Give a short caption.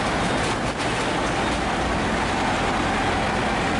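Diesel semi-trucks idling steadily around a truck-stop fuel island. Two sharp hisses of compressed air from a truck's air brakes cut through.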